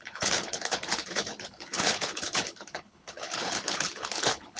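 Plastic poly mailer bag rustling and crinkling in irregular bursts as it is handled and pulled at.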